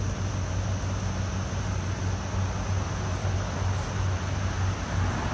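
Steady outdoor background: an even, high insect buzz with a low steady hum beneath it.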